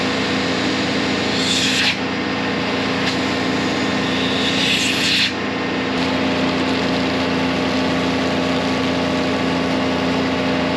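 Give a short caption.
DAF combi jet-vac tanker's engine and vacuum pump running steadily.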